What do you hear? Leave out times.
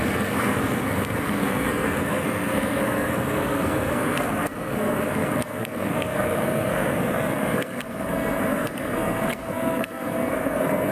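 Amtrak bilevel passenger train rolling past at close range and pulling away, a steady rush of wheel and rail noise.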